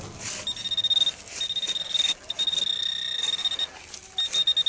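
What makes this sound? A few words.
metal detector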